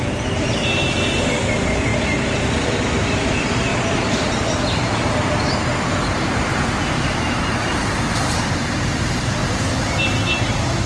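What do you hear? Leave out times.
Steady road traffic noise.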